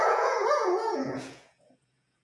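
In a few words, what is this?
dog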